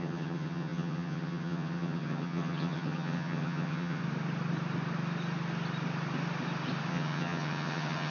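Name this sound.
engine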